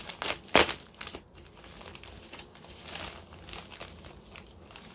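Plastic USPS shipping mailer crinkling as it is pulled open by hand. The loudest, sharpest rustle comes just under a second in, followed by softer, irregular crinkling.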